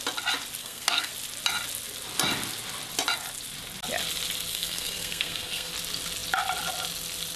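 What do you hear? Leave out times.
Fish fillet sizzling in a skillet of hot butter and oil while it is basted with a metal spoon: a steady sizzle with repeated clinks and scrapes of the spoon against the pan.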